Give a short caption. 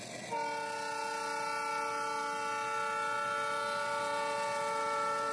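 Diesel freight locomotive's multi-tone air horn sounding two long blasts.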